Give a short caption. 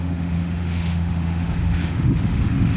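Deutz 6160 P tractor engine running steadily under load while pulling a working Lely Welger RP 245 Profi baler-wrapper, with the baler's mechanical rattle over the engine hum.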